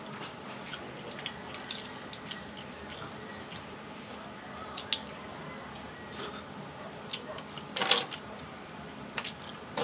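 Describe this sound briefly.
Boiled scallop shells clicking and scraping as they are handled and pried apart by hand.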